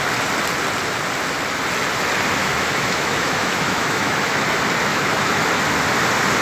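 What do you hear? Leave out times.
Heavy rain pouring down onto a flooded street, a steady hiss.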